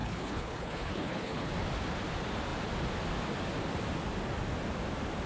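Kynrem Falls, a large waterfall, pouring onto rocks, with whitewater rushing down the boulder-strewn stream below: a loud, steady rush of water.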